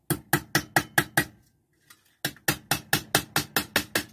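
Small hammer tapping a panel pin through two layers of tin-can sheet into a wooden block. The light, ringing strikes come about five a second, in three runs separated by short pauses.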